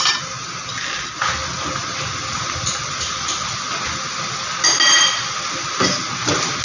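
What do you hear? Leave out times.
Diced ham and vegetables sizzling in butter and oil in a large stainless steel pan, with a metal spatula scraping and knocking against the pan in irregular clusters as the food is stirred.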